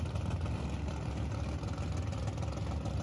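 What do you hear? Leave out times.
Drag-race V8 engines idling, low and steady.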